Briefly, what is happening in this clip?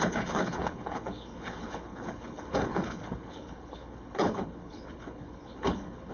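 A prairie dog moving about under blankets, with irregular rustling and scrabbling of cloth. A few sharper sounds stand out.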